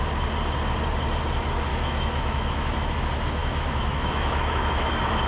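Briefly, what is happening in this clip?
Steady running of an idling diesel truck engine.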